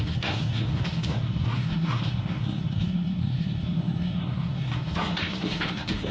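An engine idling steadily with a rapid pulse. Scattered clicks and taps of a Labrador Retriever puppy's claws on wooden deck boards as it walks about, most near the start and again late on.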